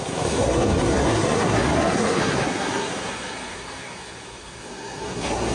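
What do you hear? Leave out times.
Sea waves washing in and drawing back.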